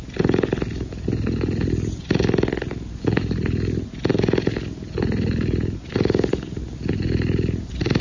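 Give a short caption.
F2 Savannah cat purring loud and steadily, the purr swelling and fading in an even rhythm with each breath in and out.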